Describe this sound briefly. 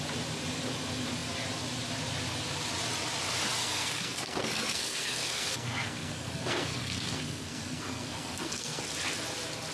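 Water running steadily from a tap, with a few brief knocks.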